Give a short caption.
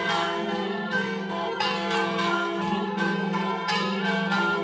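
Peal of three swinging church bells in F3 flat, rung in the Friulian 'a slancio' style: two cast by G.B. De Poli in 1930 and 1951 and one by Alfonso Clocchiatti in 1963. They strike one after another in a continuous, overlapping stream over a steady low hum.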